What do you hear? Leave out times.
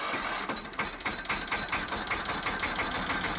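Engine starting up at the opening of a rock track.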